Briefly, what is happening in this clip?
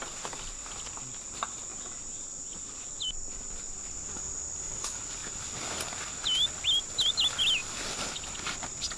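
Steady high-pitched drone of jungle insects, with a bird chirping a few short phrases.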